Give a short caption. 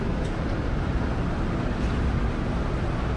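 City street traffic: a steady low rumble of cars on the road, with a couple of faint ticks.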